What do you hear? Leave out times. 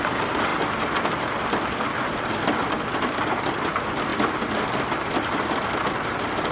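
Steady rain falling, faint and even, with occasional light ticks of single drops.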